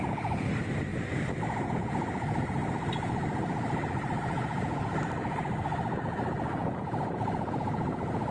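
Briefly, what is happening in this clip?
An escort siren sounding in long, steady stretches with short gaps, over the engine and traffic noise of a slow convoy of cars and motorcycles.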